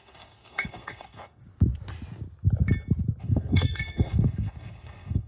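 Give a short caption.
Plastic bags of ceiling fan parts rustling and crinkling as they are handled.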